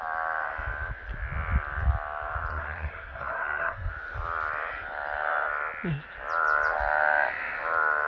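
A breeding chorus of mountain treefrogs (Hyla): many males calling at once in overlapping short, buzzy calls, one after another, with a low irregular rumble underneath.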